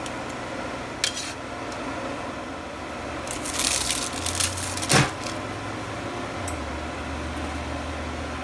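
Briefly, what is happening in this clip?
Thin plastic sheet rustling as rolled pie dough is peeled off it.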